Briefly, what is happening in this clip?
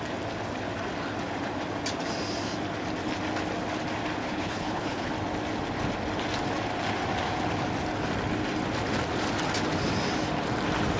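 Steady drone of a river towboat's diesel engines pushing barges at low speed, an even rumble with a few faint ticks.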